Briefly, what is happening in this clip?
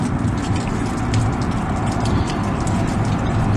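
Light clicks and taps as the metal bearing bracket and plastic frame of a small C-frame fan motor are fitted back together by hand. A few faint clicks are heard over a steady low background rumble.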